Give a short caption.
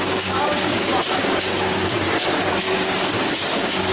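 Automatic carton packing machine running steadily: a constant mechanical hum and hiss with repeated clicks and clatter from its carton-opening and filling mechanisms.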